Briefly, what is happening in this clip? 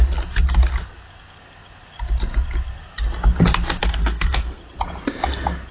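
Typing on a computer keyboard: two quick runs of key clicks with a short pause between them.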